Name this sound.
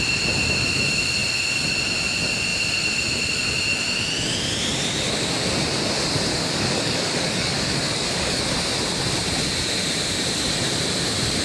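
jet engine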